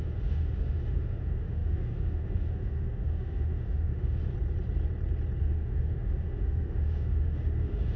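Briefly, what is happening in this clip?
Car driving, heard from inside the cabin: a steady low rumble of engine and road noise.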